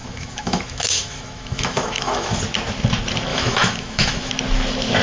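A plastic cover clicked onto a small submersible pond pump about a second in, followed by scattered light clicks and rustling from handling.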